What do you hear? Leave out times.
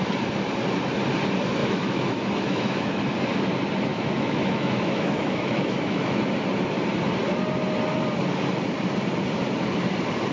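C-130 Hercules' Allison T56 turboprop engines and propellers droning steadily, heard loud from inside the cabin as the aircraft lands and rolls out on the runway.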